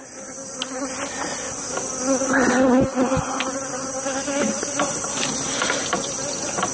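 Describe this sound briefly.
Honeybees buzzing in a steady hum, with scattered knocks and clicks.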